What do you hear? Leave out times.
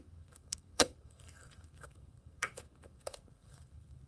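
Blue slime being taken out of a plastic toy container and squeezed by hand: a handful of separate sharp sticky pops and clicks.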